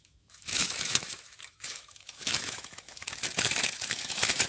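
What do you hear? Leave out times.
Dry crackling and rustling in uneven spells, from caged bramblings hopping and fluttering over sunflower seed husks and against the wire mesh of wooden cages.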